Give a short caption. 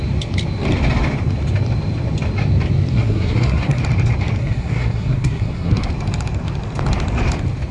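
Car cabin noise while driving: a steady low engine and road rumble, with several brief louder surges of noise spread through.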